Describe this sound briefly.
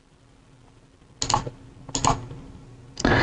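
About ten scattered, sharp computer mouse clicks on a quiet background, the first the loudest and some in quick press-and-release pairs.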